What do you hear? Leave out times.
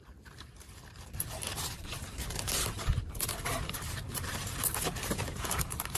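Fresh cabbage seedling leaves rustling in the hands, with crisp little snaps and tears as leaves and stalks are pulled off.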